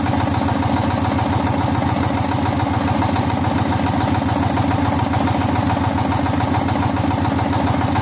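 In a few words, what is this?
power tiller engine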